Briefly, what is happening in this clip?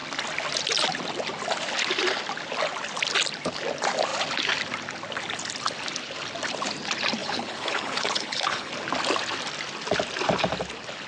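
Sea kayak paddle strokes.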